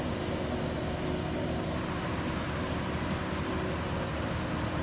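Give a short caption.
New Holland FX48 forage harvester running steadily under load, its engine and chopping header working through standing maize for silage.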